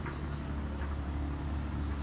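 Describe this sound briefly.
A ship's diesel engine running with a steady, deep drone.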